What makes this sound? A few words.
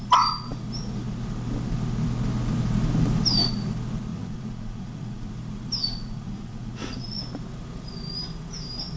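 dog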